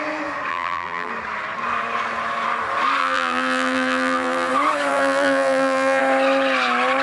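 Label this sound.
drift car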